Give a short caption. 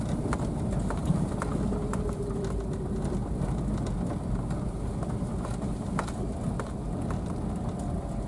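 A car driving slowly over a rough dirt track, heard from inside the cabin: a steady low rumble of engine and tyres, with scattered clicks and knocks from the uneven surface.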